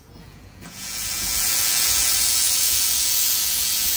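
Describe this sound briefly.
Steam hissing loudly from a 1901 Kerr Stuart 0-4-2 narrow-gauge steam locomotive.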